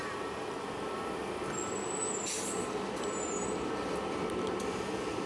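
ElDorado National EZ Rider II bus with a gasoline-electric series hybrid drive pulling up to a stop, running with a steady drone and a faint steady whine. A short hiss of air from the air brakes comes about two seconds in.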